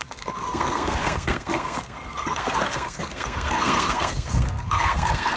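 Electric RC rock crawler's motor and drivetrain whining as it crawls over loose rock, the whine coming and going, with stones clicking and clattering under the tyres.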